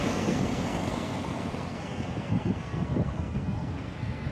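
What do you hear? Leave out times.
Loaded diesel cargo trucks driving past one after another, engines running and tyres on the road.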